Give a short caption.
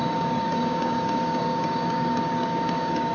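Steady whine and rumble of running aircraft machinery.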